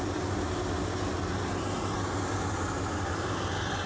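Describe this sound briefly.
Vardhman VCH-2200 track combine harvester running steadily under load as it cuts paddy.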